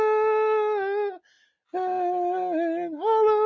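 A man's voice singing wordless, drawn-out notes in imitation of a children's chant. There are two long held notes with a brief break between them; the second starts lower and steps up near its end.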